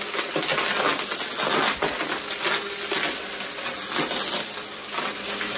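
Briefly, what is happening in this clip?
Vacmaster upright bagless vacuum cleaner running over carpet, its motor a steady drone. Coins and small debris are sucked up with many sharp clicks, crunches and rattles that come in irregular clusters.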